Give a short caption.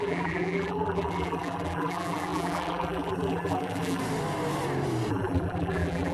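A field of IMCA Modified dirt-track race cars' V8 engines running hard around the oval. Their pitch rises and falls as cars pass, with no break.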